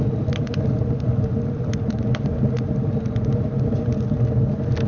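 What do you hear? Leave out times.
Wood fire burning hard in the firebox of an Anevay Frontier Plus steel camping stove, stoked up hot: a steady low rumble of the draft with frequent sharp crackles and pops from the burning logs.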